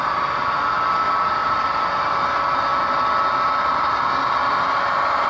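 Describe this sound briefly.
Model freight train running past on the layout track.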